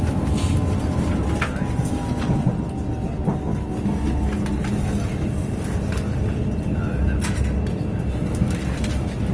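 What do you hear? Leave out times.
Inside the passenger saloon of a Class 395 'Javelin' electric multiple unit running along the line: a steady low rumble of wheels on rail, with scattered sharp clicks from the track.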